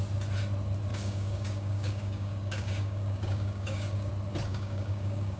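Cooking in a frying pan: a utensil scraping and clinking against the pan several times over the sizzle of frying, with a steady low hum throughout.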